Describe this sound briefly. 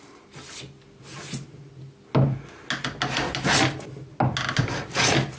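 Wood being rubbed down by hand.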